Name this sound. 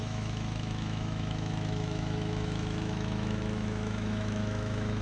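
lawn mower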